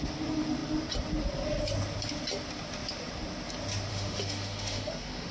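Scattered small clicks and creaks as a mushroom plug is pushed through the puncture in a tubeless tyre's inner liner with a plug-insertion gun. A steady fan-like hum runs underneath.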